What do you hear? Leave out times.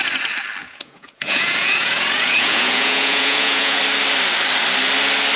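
Einhell TC-RH 800 4F 850-watt corded rotary hammer drill running free with no load, spinning hard.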